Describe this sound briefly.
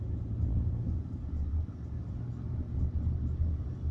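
A car's engine and road noise heard from inside the cabin while driving, a steady low rumble.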